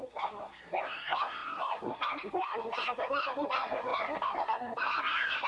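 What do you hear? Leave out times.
Several chimpanzees calling at once in a squabble over food.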